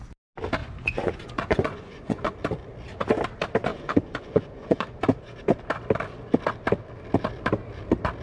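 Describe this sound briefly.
Skateboard wheels rolling along a concrete sidewalk: a steady low rumble with a rapid, uneven clatter of clicks from the wheels and board.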